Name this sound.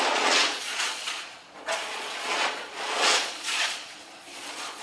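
paint scraper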